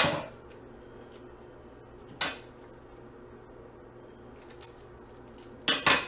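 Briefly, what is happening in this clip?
Metal clinking and knocking on a workbench as small transformers are taken apart: hand tools and steel core pieces striking one another. The strokes come in quick runs of several, with a few single knocks between.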